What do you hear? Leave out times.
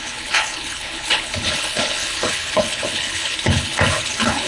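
Julienned carrots sizzling softly in oil in a nonstick wok.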